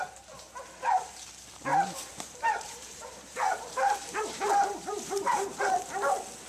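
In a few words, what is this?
dog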